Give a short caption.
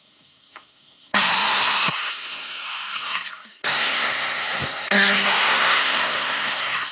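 A power tool runs in about seven short bursts of steady pitch.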